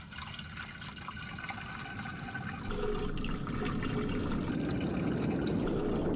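A stream of water pouring into a plastic funnel, splashing and trickling away, growing steadily louder.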